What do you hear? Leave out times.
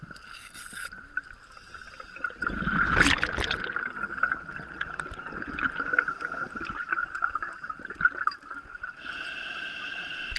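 Scuba regulator breathing heard underwater.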